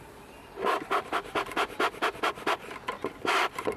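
Beekeeper's smoker bellows pumped quickly, pushing rapid breathy puffs of air, about four a second, into the firebox to fan a just-lit firelighter and wood shavings into smoke. The puffing starts about a second in.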